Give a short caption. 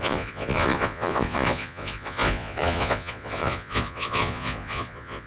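Clear plastic binder envelope pages and vinyl pouches being handled.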